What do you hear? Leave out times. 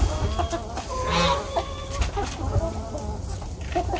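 A flock of chickens clucking as they forage, many short calls overlapping.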